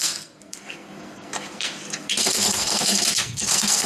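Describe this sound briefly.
Short runs of electric arc welding on a small steel lock case, a dense crackle full of sharp clicks, broken by pauses. Later a long stretch of a steel file rasping back and forth over the lock's steel parts.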